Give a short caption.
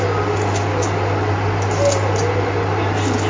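Kitchen scissors snipping fresh parsley: about a dozen quick, irregular snips over a steady low hum.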